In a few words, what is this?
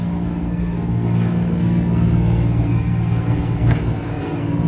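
machine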